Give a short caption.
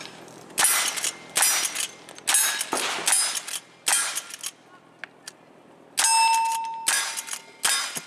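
Cowboy action shooting string of fire.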